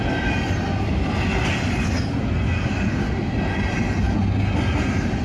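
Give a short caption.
Double-stack intermodal well cars of a freight train rolling past at speed: a steady, loud rumble and clatter of steel wheels on the rails, with a faint high squeal from the wheels over it.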